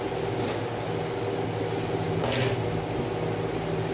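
Cotton fabric strips being handled and laid on a cutting mat: soft rustles and a few light clicks, with one brief sharper rustle about two and a half seconds in, over a steady low hum.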